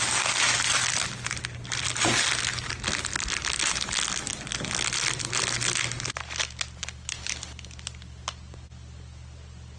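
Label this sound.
plastic wrapper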